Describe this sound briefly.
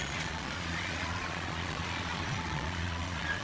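Busy night street: a steady low rumble of motorbike and car traffic mixed with the chatter of a crowd of people.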